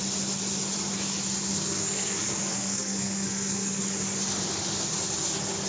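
5XZ-6 gravity separator running while cleaning coffee beans: a steady low hum under a constant rushing noise, unchanging throughout.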